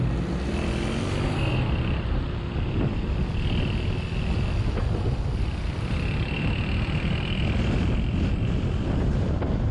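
Car driving on a city road: steady low tyre and road rumble with wind noise, and an engine note that fades out about half a second in.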